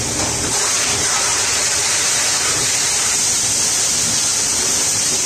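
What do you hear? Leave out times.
RE12 LDPE plastic grinder with its blower running: a loud, steady rush of air over a low machine hum.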